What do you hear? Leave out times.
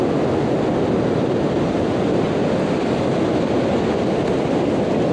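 Steady rushing wash of ocean surf mixed with wind on the microphone.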